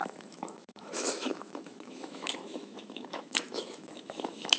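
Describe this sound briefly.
Chewing and mouth sounds of a person eating roti and chicken curry by hand: irregular smacks and clicks.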